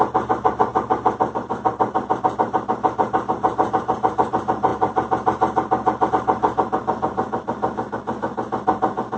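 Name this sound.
motor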